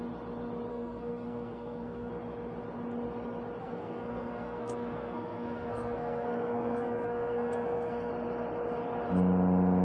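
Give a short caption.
Steady hum of a container ship's engine and machinery heard on deck, holding a few constant tones.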